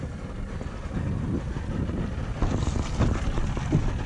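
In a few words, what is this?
wind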